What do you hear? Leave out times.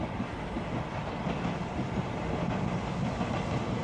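Kintetsu 'Sakura Liner' limited express electric train passing close by.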